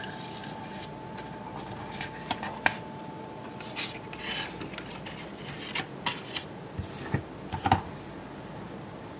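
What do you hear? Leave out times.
Business cards and a card photo folder being handled by hand: an irregular run of short scrapes, rubs and light taps.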